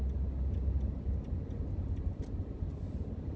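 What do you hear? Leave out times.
Car engine and tyre noise heard from inside the cabin while driving: a steady deep rumble.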